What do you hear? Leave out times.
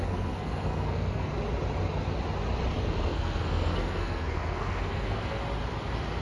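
Scania K230UB single-deck bus with its Scania DC9 nine-litre diesel engine pulling away from a standstill and driving off, the engine running with a steady low note.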